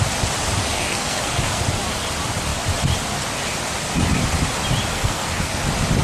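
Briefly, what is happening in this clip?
Wind buffeting the microphone in irregular low gusts over a steady outdoor hiss of rustling leaves.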